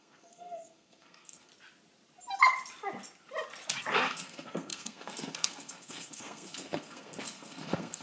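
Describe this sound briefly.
Two huskies play-fighting.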